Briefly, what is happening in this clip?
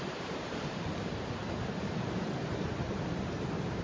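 Strong blizzard wind rushing steadily, with low buffeting on the microphone.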